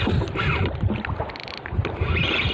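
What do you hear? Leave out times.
Spinning reel being cranked hard against a hooked fish on a bent rod.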